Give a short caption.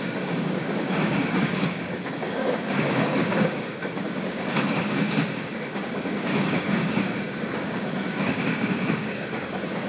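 Empty coal hopper cars rolling past close by: the steady rumble of the train's wheels on the rails.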